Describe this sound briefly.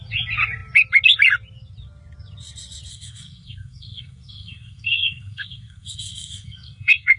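Red-vented bulbul nestlings chirping in short, scattered calls over a faint low hum.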